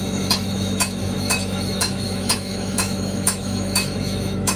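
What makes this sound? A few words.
hammer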